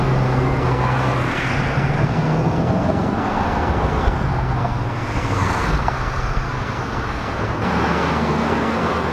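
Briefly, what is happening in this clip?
Range Rover Sport SVR's 5.0-litre supercharged V8 running through its exhaust at low revs, a deep rumble that rises a little in pitch as the SUV pulls away.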